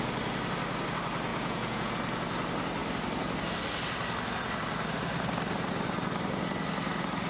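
Boeing CH-47 Chinook tandem-rotor helicopter hovering with a sling load line: a rapid, even rotor beat over the steady whine of its turbines.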